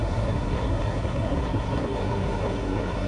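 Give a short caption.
Diesel locomotive of a loaded oil tank-car freight train idling while standing, a steady low engine rumble with a faint steady high tone over it.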